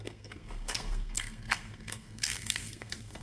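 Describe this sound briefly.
Close-miked eating: chewing with irregular crunchy crackles and clicks, as fried food is bitten, torn and handled by fingers.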